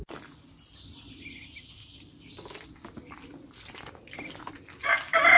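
A rooster crows once near the end, one long call that falls slowly in pitch; before it there is only faint background sound.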